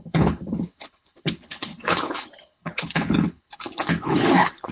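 Sealed cardboard boxes of trading cards being shuffled and slid across a felt-covered table, and fingers picking at a box's plastic wrap: a run of irregular scrapes, knocks and rustles, some with a low rough buzz.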